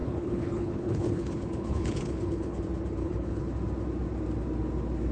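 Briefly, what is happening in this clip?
Articulated city bus heard from inside while driving: a steady low drone of engine and road noise.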